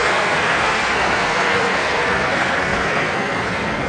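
Large audience applauding steadily, gradually dying away near the end.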